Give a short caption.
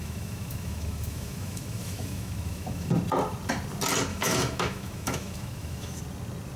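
A few light clicks and knocks from hairstyling tools being handled.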